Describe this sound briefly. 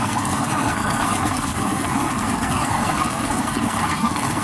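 Stream water rushing over rocks: a steady, even rush with no breaks or separate splashes.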